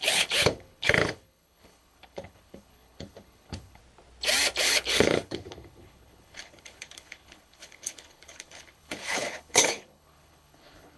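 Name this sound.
drill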